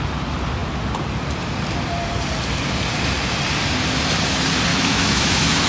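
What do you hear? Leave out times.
City traffic on rain-wet streets.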